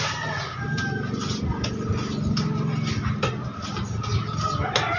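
Birds chirping over a low steady hum, with scattered sharp clicks and scrapes from a steel trowel working mortar on a hawk board.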